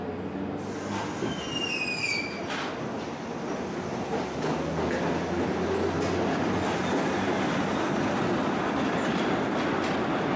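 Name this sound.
subway train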